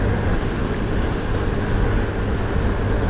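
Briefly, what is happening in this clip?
Wind rushing over the microphone of a Honda Scoopy scooter on the move, with the scooter's small single-cylinder engine running steadily underneath.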